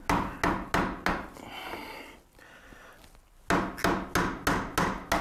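Hammer blows on the rear wheel of a 1914 Studebaker, about three a second. There is a run of four, a pause of about two seconds, then a longer run of about seven, knocking a stuck part of the wheel loose.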